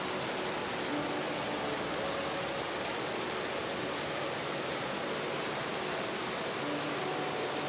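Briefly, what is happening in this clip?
A stream cascading over boulders: a steady, loud rush of white water.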